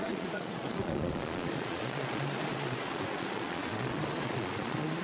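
Steady rushing of whitewater pouring down an artificial slalom canoe channel. A low held tone sounds twice over the water noise, near the middle and at the end.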